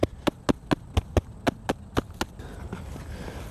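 A hand slapping the bottom of an upturned plastic five-gallon bucket, about eleven sharp knocks at roughly four a second, knocking the soil and potatoes loose so the bucket can be lifted off. The knocks stop a little before two and a half seconds in.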